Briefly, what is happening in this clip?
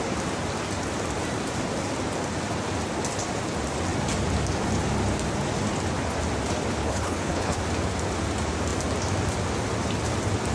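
Steady rain falling on mango tree leaves, a dense even hiss with faint individual drops ticking.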